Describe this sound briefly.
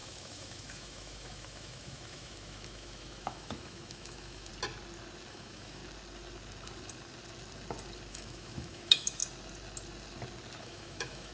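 Hot oil sizzling steadily as besan-battered potato vadas deep-fry, with scattered sharp clicks of a spoon against the batter bowl and pan.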